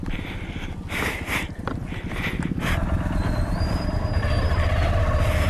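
Motorcycle engine running at low speed with an even, pulsing thrum, growing louder about halfway through as the bike pulls away.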